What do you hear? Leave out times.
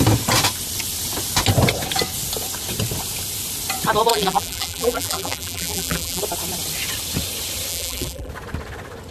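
Metal spatula and spoon scraping and knocking against a frying pan as rice with diced ham and mushrooms is stir-fried.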